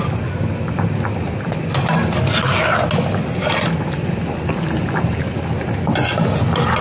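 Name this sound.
spoon stirring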